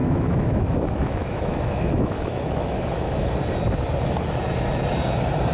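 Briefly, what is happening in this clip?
Jet engines of a large four-engine transport running loud through a landing on an ice runway.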